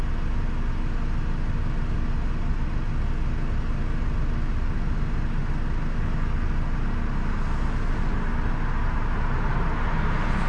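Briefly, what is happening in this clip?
Steady engine and road rumble heard inside a London double-decker bus.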